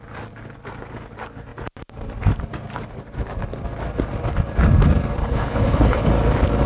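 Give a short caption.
Footsteps on gravel.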